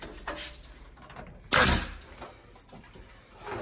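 A single sharp bang a little under two seconds in, with a brief hissy tail, over low room noise.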